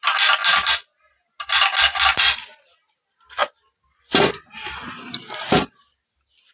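Metal clinking and rattling from the tractor clutch pressure plate's release fingers, pins and wire locks as they are handled and fitted. There are two quick runs of rattling clicks, a few single clinks, then a short scrape that ends in a knock.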